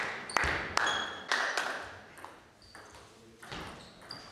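Table tennis ball clicking sharply off bats and table: several quick hits at first, a quieter gap, then the strokes of a new rally near the end.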